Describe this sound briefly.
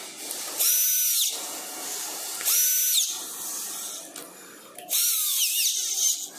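Cordless drill-driver driving hex screws into a scooter's handlebar clamp in four short runs, its motor whine rising and falling in pitch with each run.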